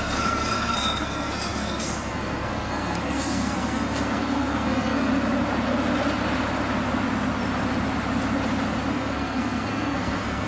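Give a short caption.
Steel wheels of a TTC articulated streetcar (ALRV) squealing in thin, high-pitched tones as it rounds the tight curved track of a streetcar loop.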